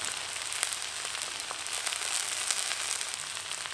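Scallion pancake (pajeon) frying in a cast iron skillet on low heat: a steady sizzling hiss with scattered small crackles.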